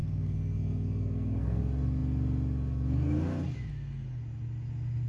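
Supercharged Ram pickup's TorqStorm-boosted Hemi V8 accelerating hard under boost, heard from inside the cab. The engine note climbs in pitch, then drops about three and a half seconds in and settles to a lower, steady run.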